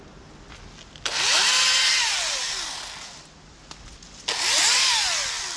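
Husqvarna T536LIXP battery chainsaw triggered twice: each time the motor and chain spin up quickly to a high whine, hold briefly, then wind down as the trigger is released.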